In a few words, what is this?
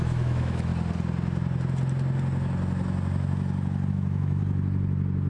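car engine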